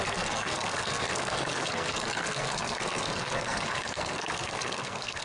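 Water running and splashing steadily, fading out at the very end.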